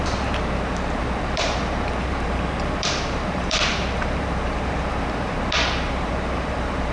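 A few sharp, isolated clicks and taps from fingers handling a lemon slice over a plastic cutting board, five in all with two close together about three and a half seconds in, over a low steady room hum.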